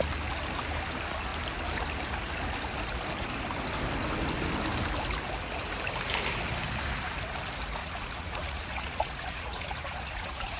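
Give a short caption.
Steady rushing background noise, like running water.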